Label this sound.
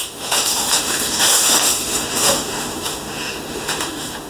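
shrink wrap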